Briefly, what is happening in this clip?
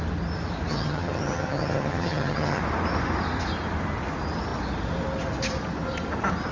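A backyard flock of hens with a rooster, clucking now and then.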